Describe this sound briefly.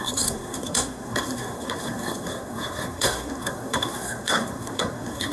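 Small irregular clicks, taps and scrapes of a soldering iron and screwdriver on a circuit board as a DIP chip is heated and levered loose.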